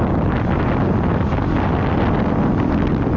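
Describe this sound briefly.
Dirt bike engine running under way, its pitch rising and falling with the throttle over rough ground, mixed with wind buffeting the helmet-mounted microphone.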